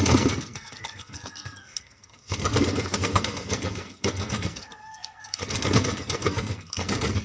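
Domestic pigeons cooing: three long coos, about a second and a half each, at the start, middle and end, with light ticking of beaks pecking grain between them.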